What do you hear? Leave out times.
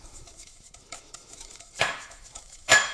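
Whisk clicking and scraping against a ceramic mixing bowl as eggs are stirred into a thick pumpkin batter.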